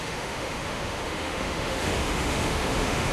Sidi Ifni, Hotel Ait Baamrane, Ocean
Africa, Morocco, ocean